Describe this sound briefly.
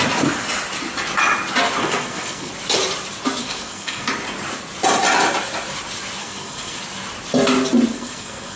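Metal cooking pots clanking and knocking as they are handled and set down, with water running from a tap into a pot.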